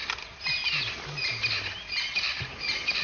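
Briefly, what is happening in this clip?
Wild birds calling in the bush.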